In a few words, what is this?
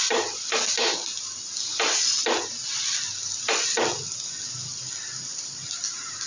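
spatula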